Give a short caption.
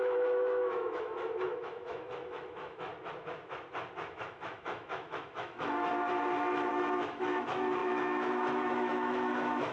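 Double-headed steam locomotives R&N 425 and CNJ 113 approaching under steam.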